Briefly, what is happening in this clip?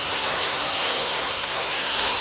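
Electric 1/10-scale stadium trucks racing on an indoor dirt track: a steady hiss of motors and tyres, with the motors' whine rising and falling as the drivers work the throttle.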